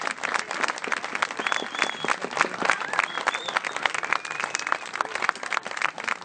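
Audience applauding, with many hands clapping irregularly. A few short high-pitched tones sound over the clapping around the middle.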